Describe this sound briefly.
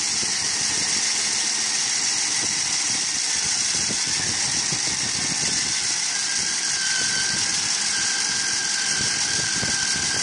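Stand-mounted electric diamond core drill running steadily, its barrel bit grinding down into a concrete slab with a constant high whine.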